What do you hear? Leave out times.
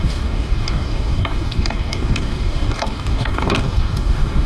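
Scattered light clicks and taps as fishing line and a hook are handled while unhooking a fish in a wooden boat, over a steady low rumble of wind and water.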